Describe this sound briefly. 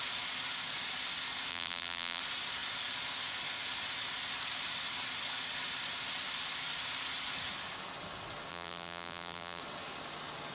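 Averex HS-630i high-speed horizontal machining center running: a steady hiss over a machine hum made of a few steady tones.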